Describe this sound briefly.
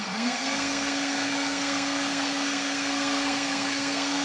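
Electric blender running steadily.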